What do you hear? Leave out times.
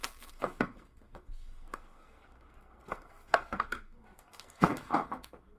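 Clear plastic wrapper on a pack of trading cards crinkling and tearing as it is opened by hand, with light knocks and scrapes from handling the card box. The crackles come in several short clusters, the loudest late on.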